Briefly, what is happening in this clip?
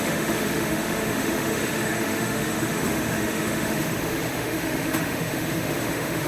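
Plastic injection moulding machines running.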